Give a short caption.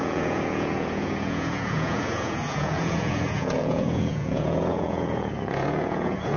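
Semi-truck tractor unit's diesel engine revving hard and unevenly as the truck spins in tight circles, tyres spinning with smoke.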